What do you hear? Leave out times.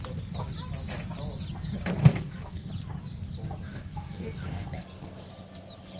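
Chickens clucking, many short scattered calls over a steady low hum.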